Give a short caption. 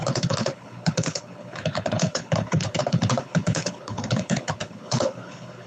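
Computer keyboard typing in quick bursts of keystrokes with short pauses between them.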